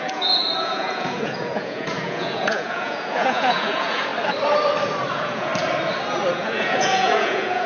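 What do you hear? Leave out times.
Volleyball match in a reverberant gymnasium: crowd and players' voices throughout, with ball thumps and a few short, high sneaker squeaks on the hardwood.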